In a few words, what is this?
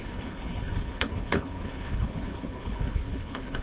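bulkhead handling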